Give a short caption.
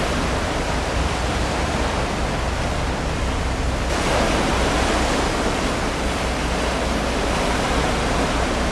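Steady rushing noise of water and wind with a constant low rumble underneath.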